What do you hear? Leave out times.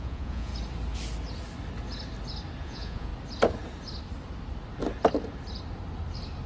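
Outdoor ambience: a steady low rumble with a bird chirping over and over in short high notes.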